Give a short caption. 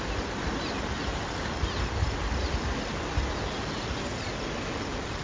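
Steady outdoor background noise with a low, unsteady rumble of wind on the microphone.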